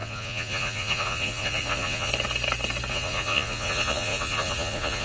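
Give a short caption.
Water bubbling in bongs as smoke is drawn through them.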